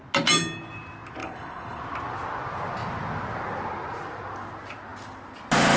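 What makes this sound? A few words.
sawmill engine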